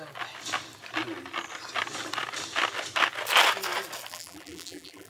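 Plastic wrapping crinkling and a cardboard jelly bean box being handled and opened, a run of irregular crackles.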